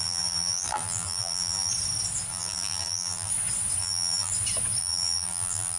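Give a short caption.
A cricket-like insect chorus.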